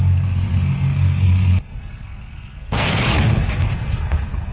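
Leopard 2 main battle tank's V12 diesel running steadily with track and drivetrain noise, cutting off abruptly nearly two seconds in. About three seconds in comes a single loud cannon blast that dies away over about a second.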